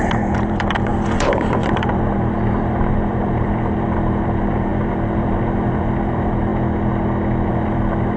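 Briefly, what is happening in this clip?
Pulsar 2300-watt inverter generator running at a steady speed with eco mode off, under the load of a 120-volt electric dryer.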